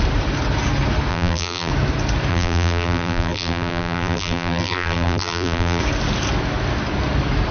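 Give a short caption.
Close-up mouth sounds of a person eating a braised pork hock: irregular wet, sticky bites, smacks and chewing.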